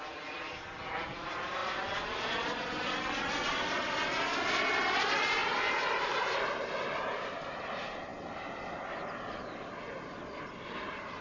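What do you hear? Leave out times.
Turbine engine of a thrust-vectored RC model jet whining as the jet flies past.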